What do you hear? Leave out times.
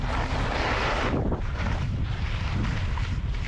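Wind buffeting the microphone of a skier's POV camera during a descent.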